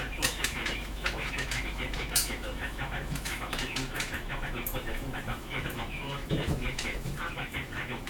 Taishan District, New Taipei City - Guide dog and owner
Guide dog and owner, Binaural recordings, Zoom H6+ Soundman OKM II